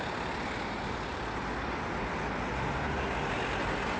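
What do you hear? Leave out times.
Road traffic: cars passing one after another, swelling and fading in turn.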